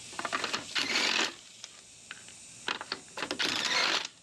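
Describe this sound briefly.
Cordless impact driver spinning off truck lug nuts that were already broken loose with a breaker bar.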